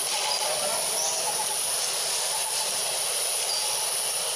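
Outdoor ambience dominated by a steady, high-pitched insect drone, with a few brief high chirps over it.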